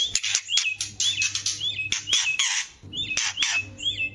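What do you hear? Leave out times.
White-rumped shamas, female and male, calling and singing.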